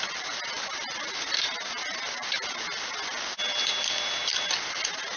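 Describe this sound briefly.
Scattered faint metallic clicks and scrapes of a screwdriver prying at a BMW E60 front brake caliper, working its spring retaining clip off.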